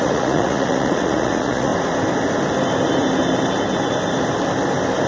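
Steady background hum and hiss of room tone, with no distinct event.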